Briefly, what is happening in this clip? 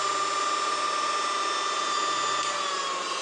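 KitchenAid cordless hand mixer motor whining steadily at maximum speed.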